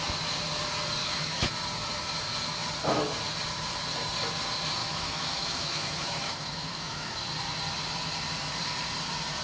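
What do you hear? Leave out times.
Large sawmill band saw running and cutting through a log, a steady hiss with a high whine, with occasional knocks as the wood is pushed along the steel table.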